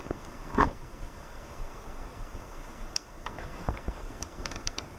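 Low handling noise with a single knock about half a second in, then a few faint, short clicks in the second half.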